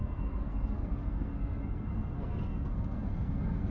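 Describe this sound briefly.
Bergen Bybanen light rail tram standing at a platform: a steady rumble.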